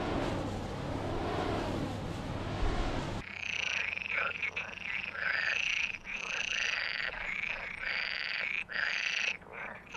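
A steady rushing noise of falling water stops abruptly about three and a half seconds in. It gives way to frogs croaking in a rapid run of short, repeated calls.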